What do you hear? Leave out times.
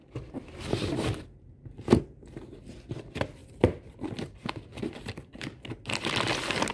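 Cardboard packaging and plastic wrap being handled: a string of short rustles and knocks as cardboard boxes are moved and a small carton's flaps are opened.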